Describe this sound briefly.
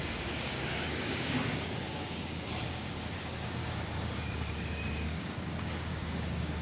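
Steady outdoor street noise: an even hiss with a constant low rumble, from traffic and the open air.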